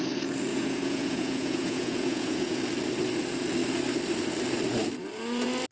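Electric mixer grinder running steadily as it grinds walnuts and radish into a chutney paste. Its hum shifts in pitch near the end and cuts off about five and a half seconds in, leaving near silence.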